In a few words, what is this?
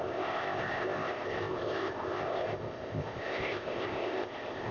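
jet airliner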